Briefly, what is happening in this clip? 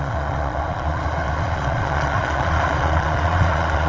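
Combine harvesting corn at a distance.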